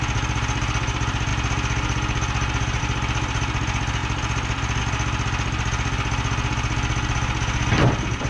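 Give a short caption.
Small gas engine of a Woodland Mills HM122 portable bandsaw mill running steadily.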